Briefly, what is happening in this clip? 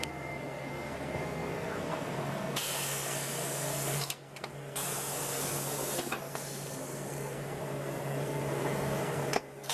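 AXYZ 4012 CNC router working through an automatic tool change.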